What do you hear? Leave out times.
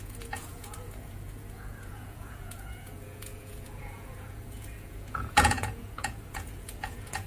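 Cheese sandwich toasting on a flat griddle, sizzling faintly under a steady low hum. A slotted spatula scrapes and taps as it presses and shifts the sandwich.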